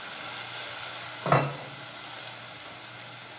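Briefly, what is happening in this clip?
Diced red onion, garlic and bay leaves sizzling steadily in oil in a pan.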